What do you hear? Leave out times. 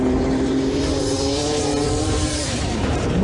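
Race car engine at high revs, its pitch climbing slowly.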